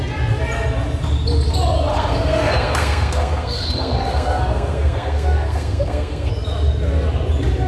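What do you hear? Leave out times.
Volleyball being served and struck in a rally in a large echoing gymnasium: scattered sharp ball hits, with players calling out and shouting across the hall, over a steady low hum.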